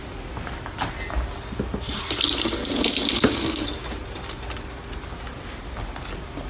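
Kitchen tap running into a stainless steel sink: a rush of water starting about two seconds in and stopping about two seconds later.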